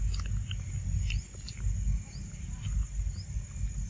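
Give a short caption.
Young macaques eating papaya, with faint wet chewing and smacking clicks over a low, uneven rumble.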